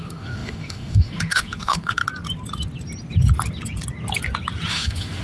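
Small scattered clicks, clinks and rustles of a metal spoon lure and its hook being worked free by hand from a catfish's jaw, with a few soft knocks of the fish and lure against gravel.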